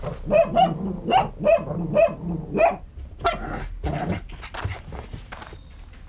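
Small dog, a dachshund, barking: a quick run of about seven sharp barks, two a second, then two more a moment later, followed by fainter taps.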